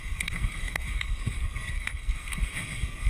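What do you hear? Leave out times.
Mountain bike descending a gravel forest trail at speed, heard from a chest-mounted GoPro: steady tyre noise on the gravel and wind rumbling on the microphone, broken by frequent sharp rattles and knocks from the bike jolting over bumps.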